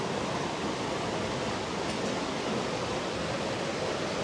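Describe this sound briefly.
Stream water cascading down rock slabs in a small waterfall: a steady, even rushing.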